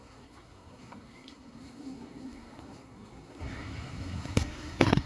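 A steel ladle knocks against a steel cooking pot: a light clink, then a louder, sharp clank near the end, after a rustle of handling.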